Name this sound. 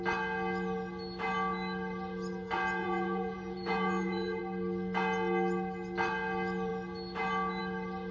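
church bell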